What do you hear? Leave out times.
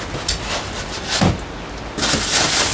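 Bubble wrap and plastic packaging crinkling and rustling as a coiled EV charging cable is lifted out of a cardboard box.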